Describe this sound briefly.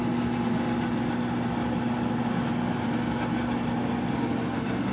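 A steady mechanical hum with a few held tones over a constant rushing noise.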